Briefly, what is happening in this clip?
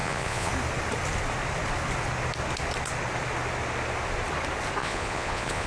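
Steady wash of a small stream's running water.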